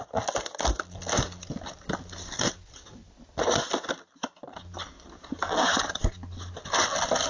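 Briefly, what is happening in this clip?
Cardboard Topps Chrome blaster box being torn open and the foil-wrapped card packs inside shaken out and handled: crackly tearing, crinkling and rattling. A low steady hum cuts in and out behind it.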